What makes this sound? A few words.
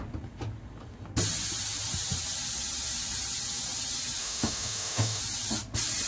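tyre changer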